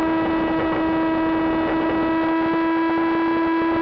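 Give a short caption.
Electric motor and propeller of an AR900 flying wing running at a steady throttle, a loud, even-pitched whine, heard from the onboard camera with wind rushing over the microphone.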